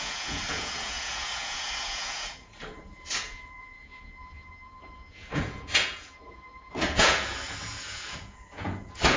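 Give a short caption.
Tyre-changing machine's pneumatics working: a series of sharp clunks and two long hisses of compressed air.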